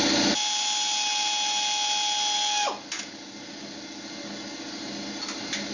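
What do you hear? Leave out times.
Power ratchet whirring as it spins out the valve body bolts of a Mercedes 722.6 automatic transmission.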